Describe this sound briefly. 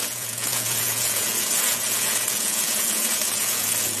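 Hobart MIG welder running flux-core wire, its arc crackling in three long welds.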